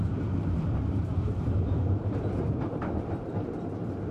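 Tram running along its tracks: a steady low rumble of wheels on rail, with a brief click about three seconds in.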